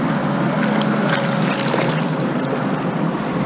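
Wind on the microphone and water lapping against a kayak, with a few light clicks.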